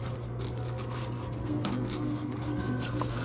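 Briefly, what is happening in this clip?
Toothbrush bristles scrubbing quickly back and forth on a plastic light-switch plate and around its toggle, a rapid, continuous run of short brushing strokes. A steady low hum sits underneath.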